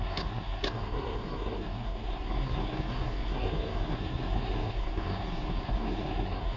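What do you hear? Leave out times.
Arriva SA133 diesel railbus running at speed, heard from inside the passenger cabin: a steady engine and rolling rumble.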